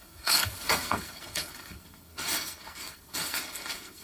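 A sharp knock about half a second in, followed by three lighter knocks within the next second, then quieter rustling.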